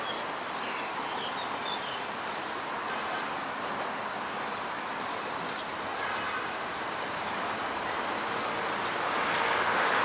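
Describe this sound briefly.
City street ambience of road traffic along a wide avenue.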